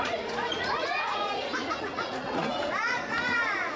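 Background chatter of shoppers in a busy shop, with high-pitched voices rising and falling in pitch, clearest about three seconds in.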